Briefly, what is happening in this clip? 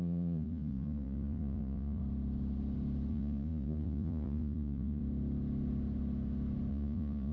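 A 2005 Yamaha YZF-R1's inline-four engine, straight-piped and loud, on the move. Its pitch drops and picks up again a few times early on, holds steady for a long stretch.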